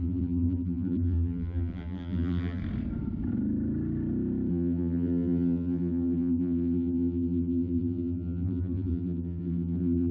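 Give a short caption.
ATV engine running under load as it is ridden, its pitch rising and falling as the throttle is opened and eased off.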